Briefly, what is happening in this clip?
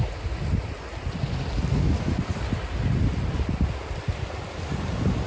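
Wind buffeting the microphone in irregular gusts, over a faint steady wash of the sea on a pebble shore.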